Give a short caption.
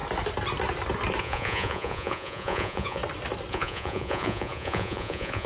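Hand-cranked cast-metal meat grinder turning, its auger crushing a frozen ice pop and forcing it through the plate: a steady crunching, crackling grind with two short breaks.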